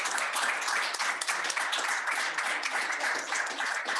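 An audience applauding: many hands clapping together in a dense, steady patter.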